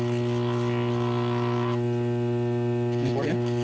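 Dental lab vibrator humming steadily while dental stone is vibrated into an impression held against it; the hum briefly gets louder and rougher about three and a half seconds in.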